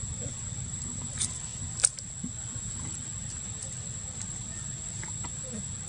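Macaque handling sugar cane stalks: a small crack about a second in, then a sharp louder snap about half a second later. Under it runs a steady low rumble and a constant thin high whine.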